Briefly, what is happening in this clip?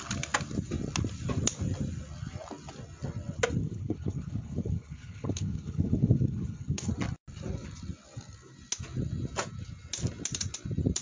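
Metal Fight Beyblades spinning on a homemade stadium floor with a steady low rumble.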